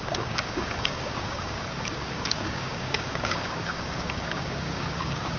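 River flowing steadily, with scattered small clicks and smacks from people eating squid and quail with their hands.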